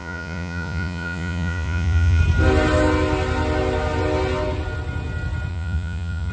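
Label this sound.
crossing bell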